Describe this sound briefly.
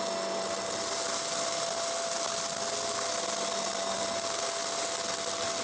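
A few light clicks and knocks over quiet room noise.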